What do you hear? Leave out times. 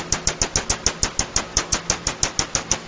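Ussuri bat echolocation calls rendered audible.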